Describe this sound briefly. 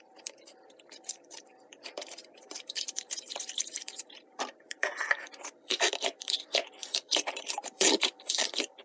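Pink Flarp noise putty squeezed and kneaded by hand, giving a string of small sharp pops and clicks.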